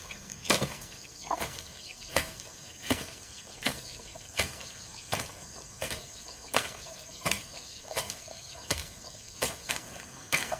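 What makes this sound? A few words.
hoe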